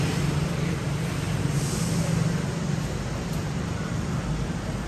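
City road traffic: a vehicle engine running steadily close by over the noise of passing traffic, with a short hiss about two seconds in.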